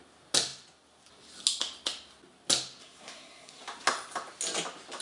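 Several sharp, separate clicks and light knocks from desoldering a micro-switch off a circuit board with a soldering iron and hand tool. The loudest click comes a little past halfway.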